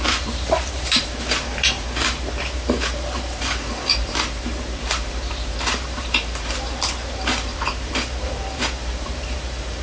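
Close-miked chewing of a mouthful of crunchy Thai cucumber salad: irregular small crisp crunches, several a second.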